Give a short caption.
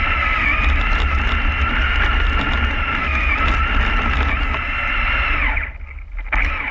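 Radio-controlled truck's motor and gears whining steadily at speed, heard close up from a camera mounted on the truck, over a low rumble.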